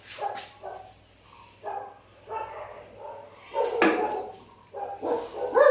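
A dog barking and yipping in short, irregular bursts, with a longer, louder cry near the end.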